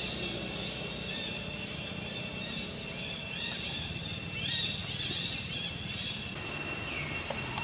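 Steady outdoor background noise: a continuous low rumble with two steady high-pitched tones above it. A short run of fast, rapid pulses comes about one and a half seconds in, a few brief chirps about four and a half seconds in, and a soft knock near the end.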